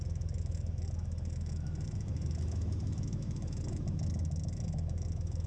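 A boat engine running at a steady low drone, with a hiss of wind and water over it.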